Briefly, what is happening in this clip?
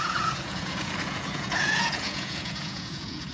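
Nikko Firehawk radio-controlled buggy driving on brick pavers: its electric motor and gears whine, rising in pitch each time it speeds up, over a steady rattle of the wheels on the pavers, with a couple of brief breaks where the motor lets off.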